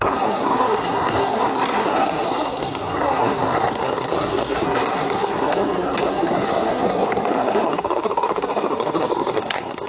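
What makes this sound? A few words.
skateboard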